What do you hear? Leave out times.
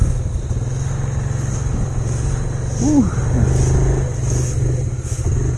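Off-road vehicle's engine running steadily at low speed.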